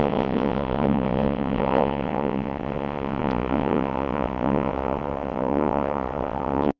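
Steady deep rumble of a Su-27 fighter's twin turbofan jet engines flying overhead, cutting off abruptly near the end.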